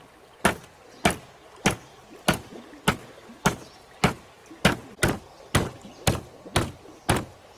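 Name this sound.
knocking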